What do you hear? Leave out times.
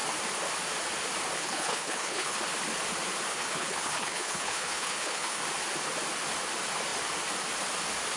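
River water rushing steadily, an even wash of noise.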